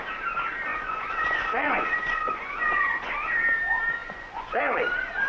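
A man's drawn-out shout twice, about one and a half seconds in and again near the end, over thin whistling bird calls of jungle ambience.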